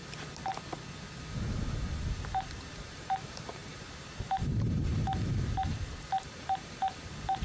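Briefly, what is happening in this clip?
Cordless DECT phone handset keypad beeping as a phone number is dialed.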